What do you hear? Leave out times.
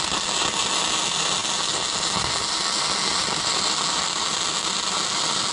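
Electric arc welding on a steel pipe.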